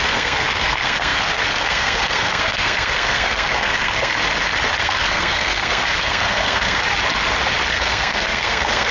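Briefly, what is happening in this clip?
Steady rush of splashing water, an even hiss that holds at one level throughout.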